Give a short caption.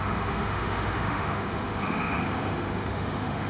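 Steady outdoor background noise: a low rumble and even hiss with no distinct events.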